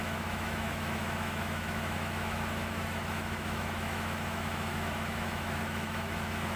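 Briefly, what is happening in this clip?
Perkins diesel generator set running steadily at constant speed, with a loud, even low hum.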